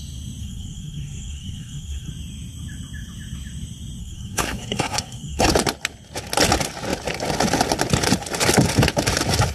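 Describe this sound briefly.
Insects chirring steadily in several high, level tones.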